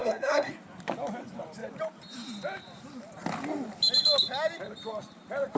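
Voices of players and coaches calling out on a football practice field, with a short high whistle blast about four seconds in, the loudest sound. There are a couple of sharp knocks, one about a second in and one near the end.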